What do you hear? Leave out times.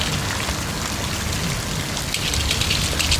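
Outdoor garden ambience: a steady hiss like running or splashing water.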